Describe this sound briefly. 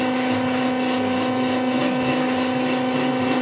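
An electric motor in the machine shop running steadily, a constant-pitch hum that never changes.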